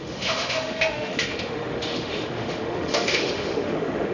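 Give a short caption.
Steady murmur of a large crowd outdoors, broken by several short, sharp clinks and clatters like metal being knocked together.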